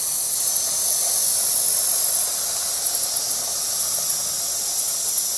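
Steady chorus of insects, a continuous high-pitched shrill buzz with faint rapid pulsing, over soft outdoor background hiss; no owl call is heard.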